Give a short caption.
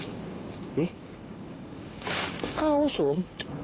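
Insects, likely crickets, chirping steadily in an even, high-pitched pulsing trill that runs on beneath the voices.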